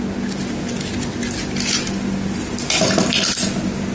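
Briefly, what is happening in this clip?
Dry potpourri petals rustling.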